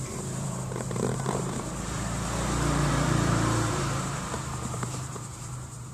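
A low engine hum, likely a motor vehicle passing. It swells to a peak about two and a half seconds in and then fades away.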